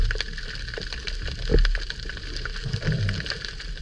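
Underwater sound through an action camera's waterproof housing: a steady low rumble of moving water with scattered small clicks and a few dull thumps.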